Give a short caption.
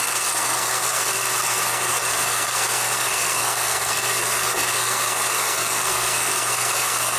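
Steady hiss with a constant low hum: the running noise of an old film's soundtrack playing back on a projector between narrated scenes.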